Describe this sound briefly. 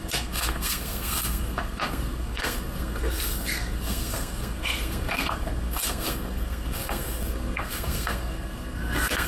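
Paper backing being peeled off a self-adhesive Keenovo silicone heater pad while hands press and smooth the pad onto an aluminium bed plate: scattered crackles and rustles, with a few louder crinkles of the backing paper.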